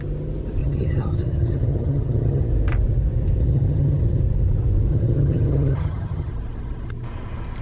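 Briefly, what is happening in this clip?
Car cabin noise while driving.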